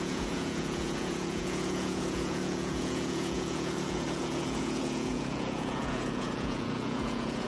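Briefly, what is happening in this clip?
ATV (quad bike) engine running steadily while riding, a constant engine hum under a broad hiss of ride noise.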